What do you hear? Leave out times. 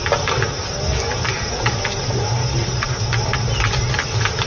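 Baboons giving low, intermittent grunts, over a steady high insect chirring, with scattered light clicks.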